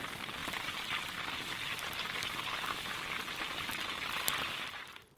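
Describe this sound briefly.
Beer-battered dogfish deep-frying in hot oil in a metal mess tin.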